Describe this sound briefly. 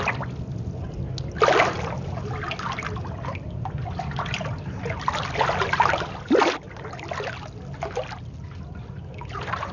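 Water trickling and lapping softly in irregular small splashes over a steady low hum.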